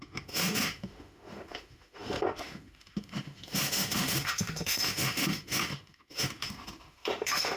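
Impact wrench run in short bursts, turning the spring balancer's worm gear to wind the wire rope into the drum, with knocks and rattles from the metal housing. The longest burst, about two seconds, comes in the middle.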